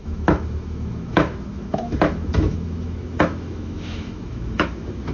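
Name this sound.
knife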